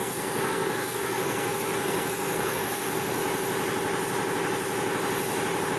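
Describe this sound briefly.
Continuous hiss of a gravity-feed paint spray gun atomising white paint with compressed air, over a steady machine hum.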